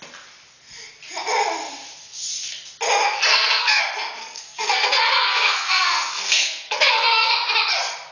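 Baby laughing hard in four loud bouts of belly laughs, a few seconds each with short breaks between, set off by a tape measure being held out in front of her.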